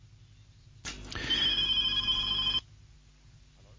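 A short bell-like ringing, several steady tones over a rattling noise, lasting under two seconds. It starts about a second in with a click and cuts off suddenly.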